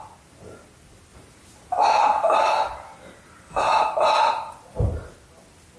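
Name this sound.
breathing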